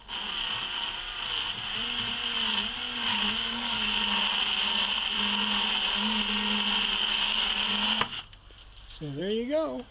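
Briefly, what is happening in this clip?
Electric drill running a step drill bit through the wall of a plastic bucket, boring a 13/16-inch hole.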